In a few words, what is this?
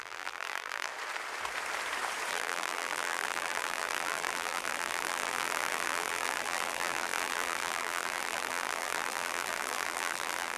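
applause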